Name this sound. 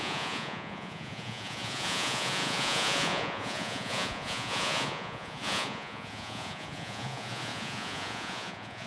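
monster truck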